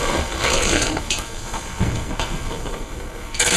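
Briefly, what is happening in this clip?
Glass canning jars being set into a stainless steel canning pot with a wire jar rack, clinking and knocking against the metal and each other. The clatter comes in clusters.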